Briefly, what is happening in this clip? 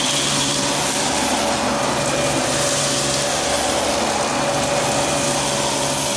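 Dyson vacuum cleaner running steadily with a constant motor whine as it is pushed over carpet. Debris clatters and rattles up into it in several spells.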